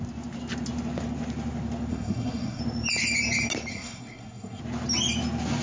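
Batting cage: a steady low hum, a loud high-pitched squeal about three seconds in that ends in a sharp crack of the bat meeting the ball, and a shorter squeal about five seconds in.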